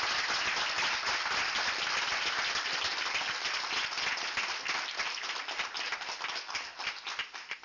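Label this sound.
audience applause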